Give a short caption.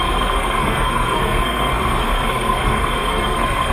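Steady cockpit noise of a C-5 Galaxy in cruise flight: rushing airflow and jet engine noise with a steady high-pitched whine over it, unchanging throughout.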